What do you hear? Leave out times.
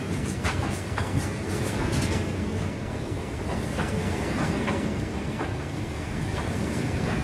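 Grain hopper wagons of a freight train rolling past, a steady rumble with wheels clacking over the rail joints.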